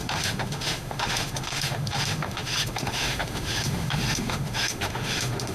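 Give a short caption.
Irregular light clicks and taps of hard plastic and metal knocking together as a 3D-printed shroud and a silencer are slid onto an air pistol and handled.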